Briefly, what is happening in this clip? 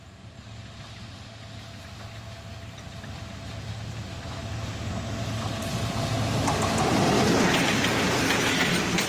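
Diesel-hauled passenger train approaching.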